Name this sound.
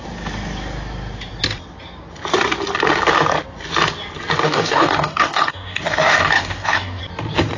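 ice rattling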